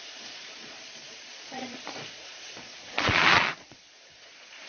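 Pork chops frying in hot oil in a skillet, a steady sizzle, with a few light clinks of a utensil against the pan about two seconds in. Just past three seconds a loud rushing noise lasts under a second, the loudest sound here, and the sizzle is quieter after it.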